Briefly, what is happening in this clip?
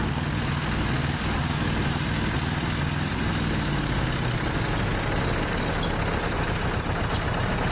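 Siemens C651 MRT train heard from inside a carriage while running.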